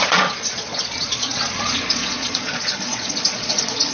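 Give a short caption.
A kitchen knife chopping raw meat on a wooden cutting board: a long series of sharp knocks.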